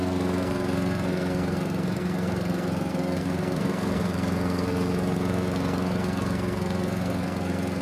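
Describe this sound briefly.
Walk-behind petrol rotary lawn mower running steadily while it is pushed across the grass cutting, its engine note holding even throughout.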